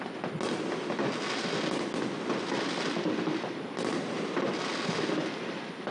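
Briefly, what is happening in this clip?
Many fireworks going off at once.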